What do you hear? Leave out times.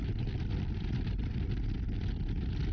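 Powerboat running steadily at speed across choppy water: an engine drone under a heavy, even rumble of wind on the bow-mounted camera's microphone.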